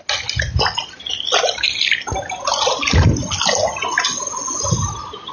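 Shallow seawater splashing and dripping as someone wades along the shore, in irregular small splashes.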